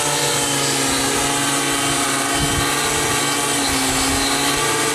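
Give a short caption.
Skywalker X8 VTOL quadplane's electric quad lift motors spinning 15-inch propellers in a steady hover: a steady multi-tone drone whose pitch wavers slightly as the motors hold the aircraft in position.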